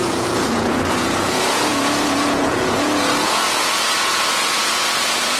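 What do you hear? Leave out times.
RaceSaver 305 V8 sprint car engine heard from onboard at racing speed.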